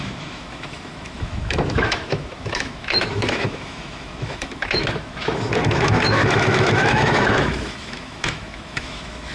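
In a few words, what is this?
sewing machine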